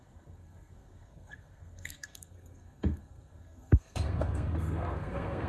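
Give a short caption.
Soy sauce being measured with a plastic spoon and tipped into a glass mixing bowl: small wet drips and squishes.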